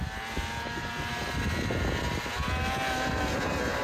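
Ski-Doo snowmobile with three riders on board, its engine running hard at high revs as it speeds across the ice and out onto open water. The engine note bends in pitch and gets louder about one and a half seconds in.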